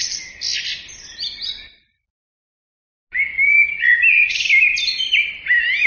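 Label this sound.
songbird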